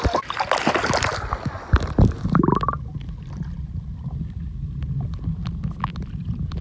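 Splashing water as the camera goes under the lake surface, with a short bubbly gurgle about two seconds in. After that, muffled underwater sound: a steady low rumble with faint clicks.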